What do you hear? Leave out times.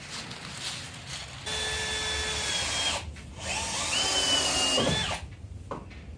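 Cordless drill running in three short runs, driving screws into the wooden post and cross board of a barn frame.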